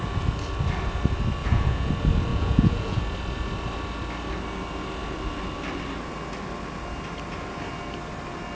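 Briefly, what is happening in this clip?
Electric hydraulic pump motor of an ABM Orion 1000 electric personnel lift running with a steady whine as the mast and jib raise the basket.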